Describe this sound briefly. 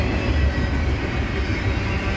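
Diesel-hauled double-stack container freight train approaching and passing: the locomotives' rumble and a high whine grow louder.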